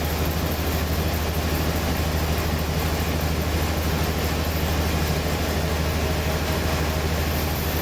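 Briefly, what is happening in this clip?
A large sawmill log band saw running steadily, with a strong constant low hum under even mechanical noise.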